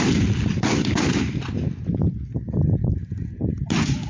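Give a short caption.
Heavy automatic gunfire in a night firefight: dense, continuous bursts of rapid shots.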